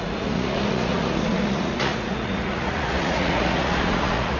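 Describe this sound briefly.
Road traffic going by on a street: vehicle engines pass with a steady hum of tyres and motors.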